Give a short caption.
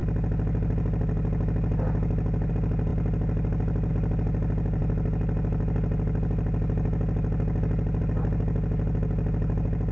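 Subaru Impreza WRX STI's turbocharged flat-four boxer engine idling steadily, heard at the tailpipe of its HKS Super Fire Racing M40i exhaust while it warms up after a cold start.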